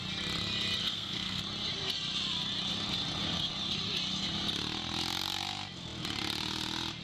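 Honda Pioneer 500 side-by-side's single-cylinder engine running as it drives along a rough dirt trail, revving up for a couple of seconds about four and a half seconds in.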